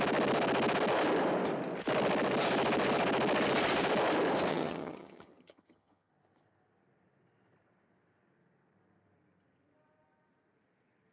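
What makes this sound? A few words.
gunfire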